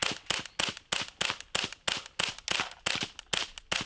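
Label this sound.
suppressed rifle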